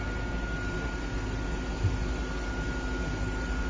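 Steady whirring hum of running electrical equipment in a motor-control cabinet, with a thin steady high whine and a soft thump about two seconds in.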